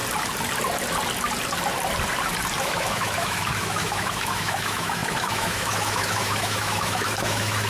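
A small tiered copper fountain trickling, with water spilling steadily from its rims into the pond water below.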